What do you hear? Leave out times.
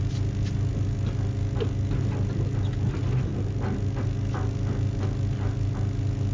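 Truck's diesel engine running steadily at a constant speed, powering the loading crane while a cable drum is lifted onto the trailer.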